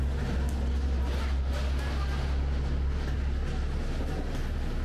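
Airport apron shuttle bus running, a steady low rumble heard from inside the passenger cabin; a higher hum in its sound eases off about two-thirds of the way through.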